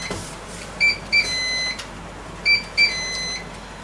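Electric contact grill (Tefal OptiGrill) sounding its signal: two short high beeps followed by a longer, slightly lower beep, repeated three times about every one and a half seconds.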